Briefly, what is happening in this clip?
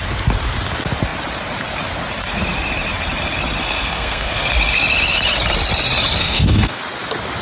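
Steady hiss of rain and running water.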